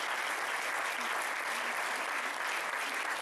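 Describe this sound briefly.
An audience applauding: many hands clapping together in a steady, dense patter.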